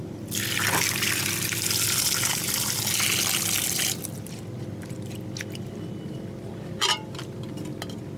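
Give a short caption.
Water splashing and dripping as handfuls of soaked bamboo-shoot slices are lifted out of a basin of salt water and dropped into an aluminium pot.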